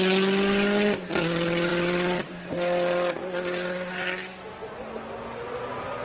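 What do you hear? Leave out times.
Ford Escort WRC rally car's turbocharged four-cylinder engine at full throttle, pulling up through the gears. The note rises steeply, drops at each upshift and climbs again, with a few short breaks where the throttle is lifted.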